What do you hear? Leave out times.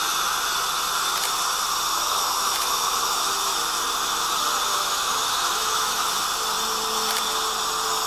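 A few sharp clicks.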